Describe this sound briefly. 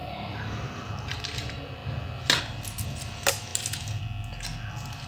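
Small sharp clicks and taps of wire ends and a small battery pack being handled as charging leads are pulled off.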